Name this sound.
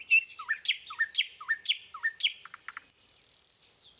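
songbird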